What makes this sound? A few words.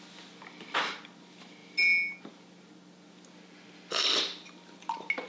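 coffee slurping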